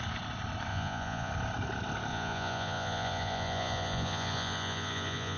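Small paramotor trike engine running at a steady idle.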